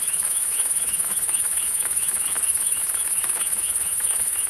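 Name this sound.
insect chorus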